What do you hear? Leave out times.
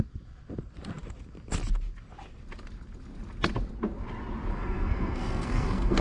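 Wind noise on the microphone and tyre rolling noise of an e-bike riding on an asphalt lane.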